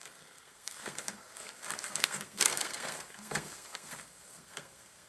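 Plastic sheeting and towels rustling and crinkling as gloved hands pat and spread out a damp deer hide: a run of short, irregular rustles, loudest a little under two and a half seconds in.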